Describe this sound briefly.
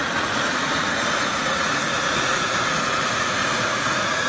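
Handheld gas torch burning with a loud, steady hiss as its flame is held on a glass vase turning on a blowpipe.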